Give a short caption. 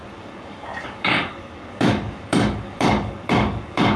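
Blacksmith's hand hammer striking a hot steel rod on an anvil, drawing out a point.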